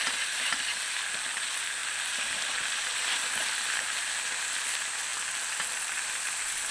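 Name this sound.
sizzling steak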